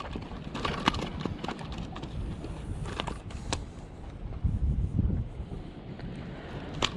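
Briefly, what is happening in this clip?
Footsteps and handling noises: irregular clicks, knocks and low thumps as the angler moves about on the path and grass with a fishing rod.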